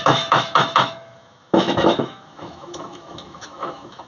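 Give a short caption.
A hammer striking a thin steel strip clamped in a bench vise, bending it to shape for a handle.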